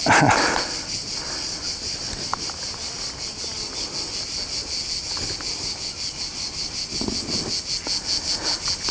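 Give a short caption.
Crickets chirping in a high, fast, even pulse.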